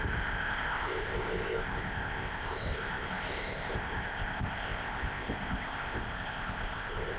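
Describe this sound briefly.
115-series electric train running into the station, growing steadily louder, with a squeal in one steady tone that comes and goes and scattered clicks from the wheels over the track.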